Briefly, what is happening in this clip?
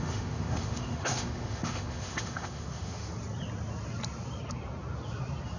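Handling noise from a camera on a tripod.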